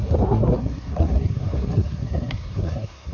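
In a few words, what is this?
wind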